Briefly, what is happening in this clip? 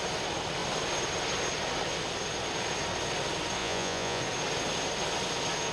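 Airbus H145 helicopter running on the ground with its rotors turning: a steady turbine whine over a constant rushing rotor noise.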